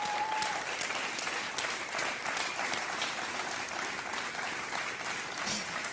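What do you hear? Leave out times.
Studio audience applauding steadily, many hands clapping together.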